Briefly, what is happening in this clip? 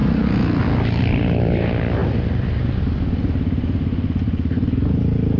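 Yamaha Raptor 700 quad's single-cylinder four-stroke engine running hard, its revs rising and falling again and again as it is ridden along a dirt track.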